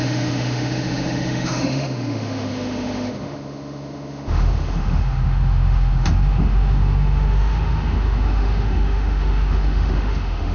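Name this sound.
truck engine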